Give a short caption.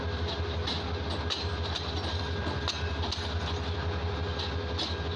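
Bangladesh Railway passenger coaches rolling past as the Bijoy Express enters the station, the wheels clicking over the rail joints over a steady rumble, with a thin steady whine underneath.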